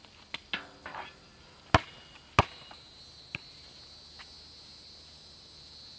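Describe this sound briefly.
Basketball bouncing on an asphalt court and striking the hoop: scattered sharp thuds in small clusters, a few of them with a short ringing after. A steady high insect chorus, like crickets, runs underneath.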